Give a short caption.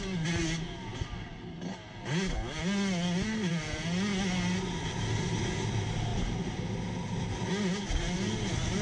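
Motocross bike engine heard from the rider's helmet, revving up and down as the throttle opens and closes.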